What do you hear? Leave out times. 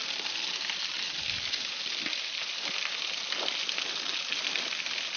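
Low-flow waterfall splashing, a steady hiss, with scattered light taps and crackles over it.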